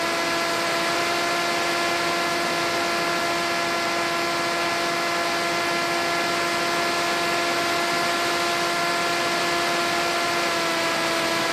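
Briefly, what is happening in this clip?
Electric motor and propeller of an FX-61 flying wing, heard through its onboard camera, whining steadily in flight over a rush of air noise.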